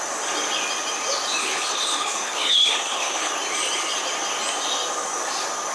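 Outdoor insect chorus: a steady high-pitched drone of insects, with one short high chirp a little under halfway through.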